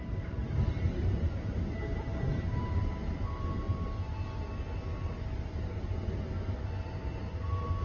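KRL commuter electric train rolling slowly into the station: a steady low rumble of wheels on rail, with faint thin whining tones coming and going above it.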